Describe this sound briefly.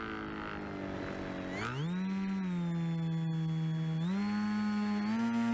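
Radio-controlled model airplane's motor heard close up from a camera on the plane, running at changing throttle.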